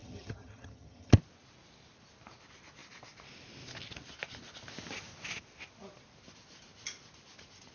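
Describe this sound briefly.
Paper and fingers rubbing and rustling right against the microphone.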